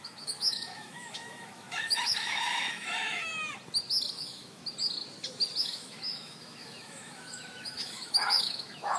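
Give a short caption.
A rooster crowing.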